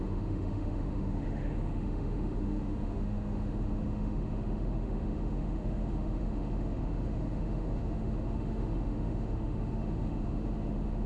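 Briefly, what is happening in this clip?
MAN 4x4 truck's diesel engine running steadily under way, with road noise.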